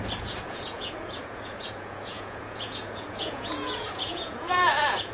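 Small birds chirping in short repeated bursts, with a goat giving a short, wavering bleat about four and a half seconds in and fainter calls just before it.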